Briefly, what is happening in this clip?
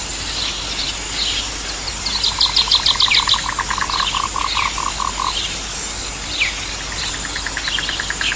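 Jungle ambience of animal calls over a steady hiss.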